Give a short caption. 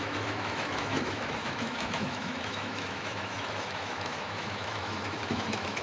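Model trains running on the layout's track: a steady whirr of small electric motors with a continuous fine clicking of wheels over rail joints.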